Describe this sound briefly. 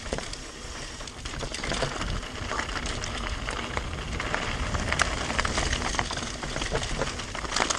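Devinci Spartan carbon enduro mountain bike descending a dirt and gravel trail: tyres rolling over loose dirt and stones, with the bike rattling and clicking over bumps. Wind buffets the camera microphone with a steady low rumble.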